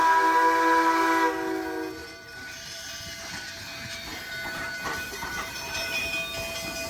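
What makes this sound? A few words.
train whistle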